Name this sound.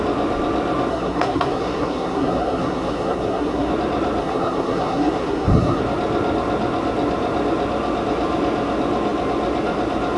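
background hum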